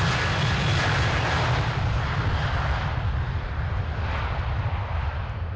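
Boeing 737-800's twin CFM56-7B turbofan engines at takeoff thrust, a loud jet roar with a deep rumble as the airliner accelerates down the runway. The higher hiss fades from about one and a half seconds in and the roar slowly drops as the aircraft moves away.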